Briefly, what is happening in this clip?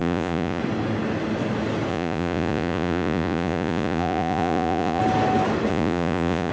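Freight train of autorack cars passing close by: a steady rumble of steel wheels on rail with the clickety-clack of wheels over rail joints.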